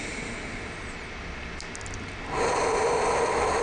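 A man's deep audible breath, an airy rush of about a second and a half near the end, taken as part of a guided deep-breathing exercise. Before it there is low room tone with one faint click.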